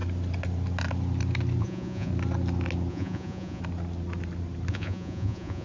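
A dog licking and chewing, heard as a few scattered short clicks and smacks, most in the first half, over a steady low hum.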